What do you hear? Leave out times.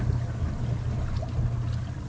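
Water rushing and slapping against the hull of a small anchored boat in a fast-running tide, over a steady low rumble.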